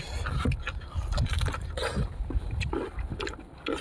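Close-miked eating: biting into and chewing sour fruit, heard as a string of short crunching and wet smacking clicks.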